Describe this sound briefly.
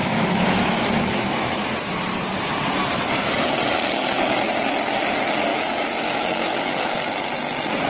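A pack of quarter midget race cars, their small engines buzzing together in a steady drone that swells and fades several times as the field laps the oval.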